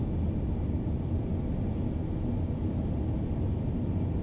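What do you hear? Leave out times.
Steady low rumble inside an Airbus A330-200 flight deck in flight: airflow and engine noise with no marked changes.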